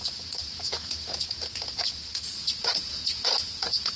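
Irregular scratching and scraping on a hard surface, a quick run of short scrapes and clicks several times a second, the loudest strokes coming about three seconds in.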